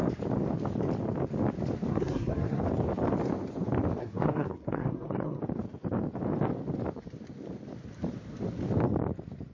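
Wind buffeting the phone's microphone outdoors: loud, irregular gusts of rumbling noise that rise and fall throughout.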